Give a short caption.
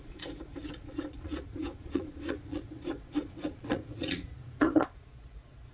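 Screwdriver turning the brass screws in a 1960s Duncan parking meter's metal housing.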